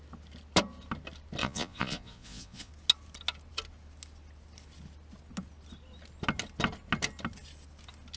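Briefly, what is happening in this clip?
Irregular metallic clinks and knocks, some in quick clusters, as an alternator is manoeuvred back onto its mounting in a car's engine bay, over a steady low hum.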